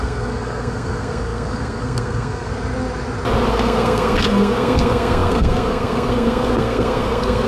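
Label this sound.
honey bees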